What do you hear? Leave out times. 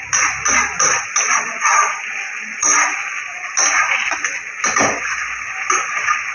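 Flat metal spatula scraping and knocking against an aluminium kadai while stirring chicken in masala, in irregular strokes over a steady hiss.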